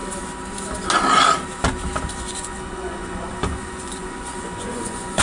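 Metal parts of a common rail high-pressure pump being worked apart and lifted off by hand. There is a short scraping rub about a second in, a few light clicks, and a sharp metal clack near the end.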